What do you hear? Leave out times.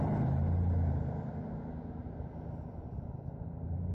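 A motor vehicle passing on the road.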